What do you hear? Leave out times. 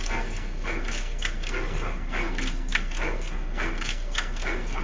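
SMT pick-and-place machine running.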